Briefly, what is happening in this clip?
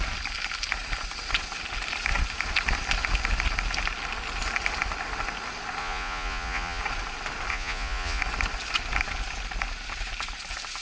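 Mountain bike rolling fast down a rough dirt and stone-paved trail: tyres crunching over stones and gravel with constant small rattles and knocks from the bike, under heavy wind rumble on the microphone.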